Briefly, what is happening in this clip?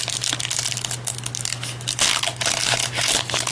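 Foil wrapper of a Pokémon Gym Challenge booster pack being torn open by hand.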